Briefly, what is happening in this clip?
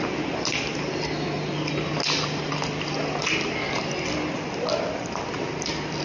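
Close-miked chewing, lip smacks and wet mouth clicks of a person eating luchi and potato by hand, with scattered sharp clicks throughout. A low steady hum comes and goes underneath.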